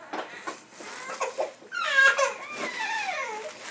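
Plastic packaging crinkling as bagged clothes are handled. About halfway through, a high-pitched voice, like a small child's, gives a long whine that falls in pitch.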